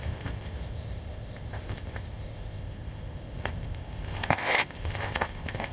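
Brief crackling and crunching of dry leaves and gravel, about four and a half seconds in and again at the end, over a low rumble. Faint high chirping repeats quickly for about two seconds near the start.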